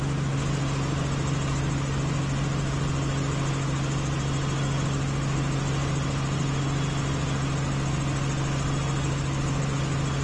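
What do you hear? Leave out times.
Helicopter in flight: steady engine and rotor drone with a strong low hum and a pulsing rumble beneath it, unchanging throughout.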